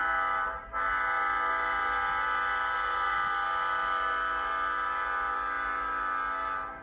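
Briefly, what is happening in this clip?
Grade-crossing warning bells ring rapidly and steadily under the low rumble of an approaching diesel freight locomotive.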